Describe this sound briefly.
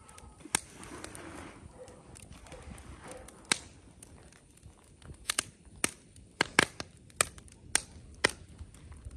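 Wood campfire crackling.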